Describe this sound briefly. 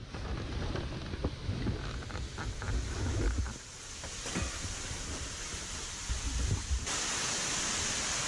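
Cave stream in flood pouring down the entrance series.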